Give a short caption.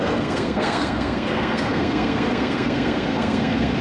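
Railway coach running along the track, heard from inside its front cab: a steady rumble broken by irregular sharp clacks as the wheels cross rail joints.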